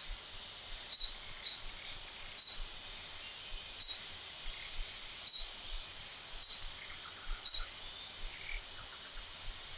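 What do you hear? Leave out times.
A bird chirping.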